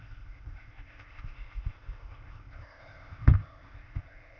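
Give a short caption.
Battery-powered ride-on toy quad's electric motor and gearbox whining steadily as it drives, over a heavy low rumble of wind on the microphone.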